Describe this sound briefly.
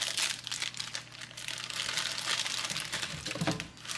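Plastic instant-noodle wrapper crinkling and tearing as it is pulled open and handled.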